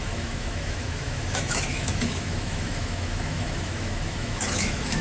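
Metal spatula clinking and scraping against a metal pan while stirring brinjal in curd gravy, in two short bursts, about one and a half seconds in and again near the end, over a low steady background hum.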